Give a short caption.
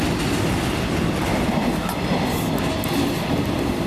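Interior running noise of a JR West 115 series electric train: a steady rumble of wheels on rail, with a few faint clicks.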